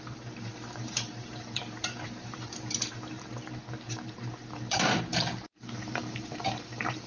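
Chicken burger patties deep-frying in a pan of oil, with a steady sizzle and scattered pops and crackles. About four and a half seconds in comes a loud clatter, and the sound drops out for a moment just after.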